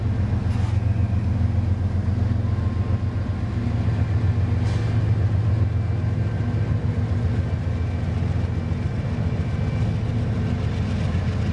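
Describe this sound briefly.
Diesel-electric freight locomotives passing close by under power: a steady, loud low engine drone.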